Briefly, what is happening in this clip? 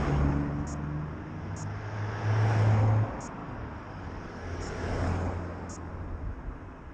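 Road traffic: several cars pass in turn, each one swelling and fading, over a low steady rumble.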